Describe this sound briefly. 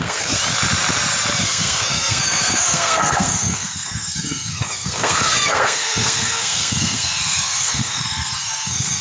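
Hand-held corded electric drill boring into a hollow aluminium frame profile, running almost without a break, with whining tones that slide down in pitch again and again.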